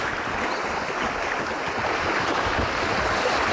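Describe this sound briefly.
Fast-moving floodwater rushing and splashing around a kayak, with paddle splashes.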